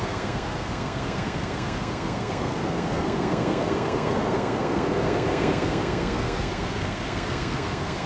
南田海岸, 台東縣達仁鄉 - In the bush
At the beach, Sound of the waves, In the bush
Zoom H2n MS+XY
Daren Township, 台26線, 23 March 2018, ~12:00